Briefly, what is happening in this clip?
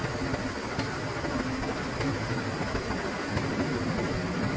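Engines of a farm tractor and a self-loader truck running steadily while the truck's tilted bed, with the tractor on it, is brought down level.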